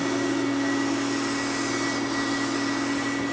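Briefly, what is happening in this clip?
Paint spray gun spraying shellac: a constant loud hiss of air with a steady hum from its air supply.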